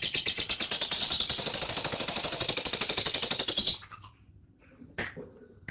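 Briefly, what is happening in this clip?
Fischer's lovebird calling.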